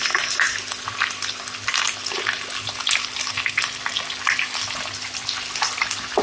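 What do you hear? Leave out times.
Sliced onions frying in hot cooking oil in a wok: a steady sizzle with many scattered crackles and a few louder pops, over a faint steady low hum.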